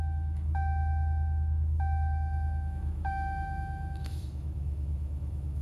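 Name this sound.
pickup engine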